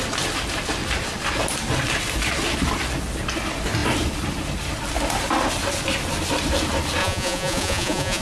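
A Hungarian Puli panting in a grooming tub while gloved hands scrub shampoo lather into its wet coat, a steady wet rubbing noise with a few faint clicks.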